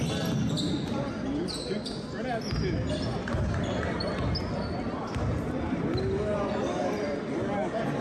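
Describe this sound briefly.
Crowd chatter echoing through a large gymnasium, with a basketball bouncing on the hardwood court.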